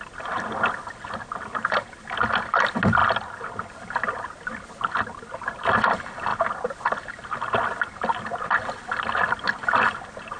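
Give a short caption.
A kayak being paddled: the double-bladed paddle dipping and splashing on alternate sides again and again, with water rushing and slapping against the hull.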